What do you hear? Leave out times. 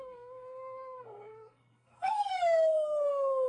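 Wolf pup howling: four long howls with short breaks between them, most starting high and sliding down in pitch, the last held steadier and rougher.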